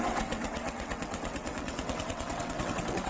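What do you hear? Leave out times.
Eicher 242 tractor's diesel engine working under load, hauling a loaded trailer through shallow water and mud.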